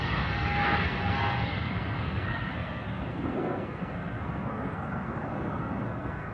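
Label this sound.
jet aircraft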